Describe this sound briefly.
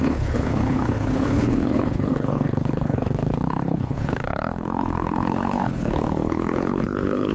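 BMW R1250 GS Adventure's boxer-twin engine under way, its pitch rising and falling several times with the throttle.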